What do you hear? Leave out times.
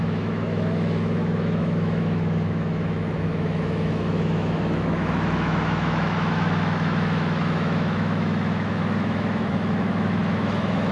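Riding noise of a bicycle, recorded from the bike: a steady low hum with wind rushing over the microphone.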